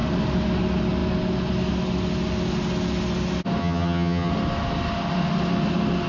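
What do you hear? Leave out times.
A John Deere 9670 STS combine harvesting soybeans alongside a tractor and grain cart, unloading into the cart on the go.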